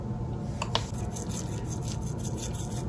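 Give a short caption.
Dry granola and hemp seeds being sprinkled by hand over a yogurt bowl.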